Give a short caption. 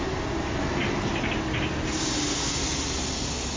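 Diesel engine of a loaded three-axle Hino dump truck running under load as it climbs a dirt track, a low steady rumble with a wavering engine note.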